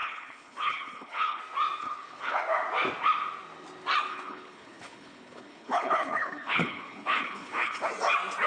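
A dog barking repeatedly in short, sharp barks, two or three a second, with a pause of about a second and a half midway.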